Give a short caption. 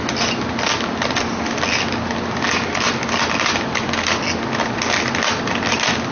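Plastic Rubik's Cube layers clicking and clacking as they are turned rapidly by hand, in quick irregular runs with a few louder snaps.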